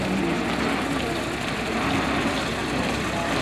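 GAZ-67B jeep's four-cylinder engine running at low speed as the vehicle rolls slowly forward, mixed with the voices of people nearby.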